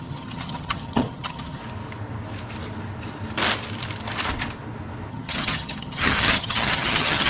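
White packing paper rustling and crinkling as a glass canister is unwrapped from a cardboard box, in two longer stretches in the second half. A single thump about a second in.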